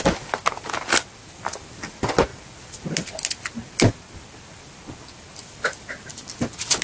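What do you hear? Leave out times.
Small clicks, taps and rustles of pens, stickers and paper being handled on a tabletop.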